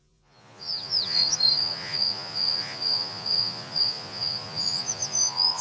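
Countryside ambience fading in: crickets chirping in a steady, high, pulsing trill, with short downward-sweeping bird calls over it.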